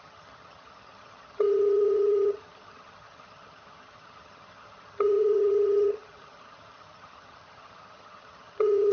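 Skype outgoing-call ringing tone from the computer: a steady tone a little under a second long, heard three times about three and a half seconds apart, while the call waits to be answered.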